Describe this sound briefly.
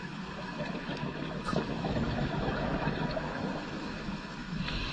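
Scuba diver breathing through a regulator underwater.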